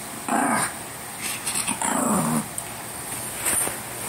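A Shih Tzu vocalizing twice: a short sound about half a second in, then a longer growling whine about two seconds in that falls in pitch. It is asking for a tennis ball it cannot reach.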